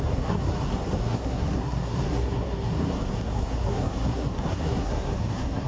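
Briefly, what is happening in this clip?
Kawasaki ZZR1400 inline-four sport motorcycle ridden at a steady speed, its engine buried under a constant loud rush of wind and road noise on the microphone. A thin high whistle wavers on top.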